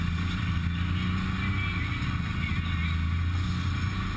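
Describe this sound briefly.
Textron Wildcat XX side-by-side's engine running at low trail speed, heard from inside its cab, the engine note rising and falling gently as the throttle changes.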